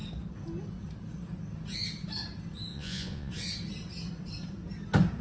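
Shop background with a steady low hum, short high squawks and chirps in the middle, and one loud, sudden thump near the end.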